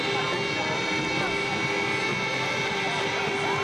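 Steady drone of race escort vehicles' engines, held at an even pitch with several constant tones, one tone rising slightly near the end.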